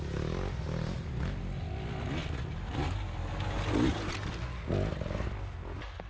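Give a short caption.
Enduro dirt bike engine running off-road, its revs rising and falling again and again as it is ridden over rough forest ground, with clattering and scraping from the bike.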